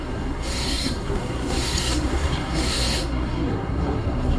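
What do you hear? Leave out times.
Interior noise of a Mercedes-Benz Citaro articulated city bus.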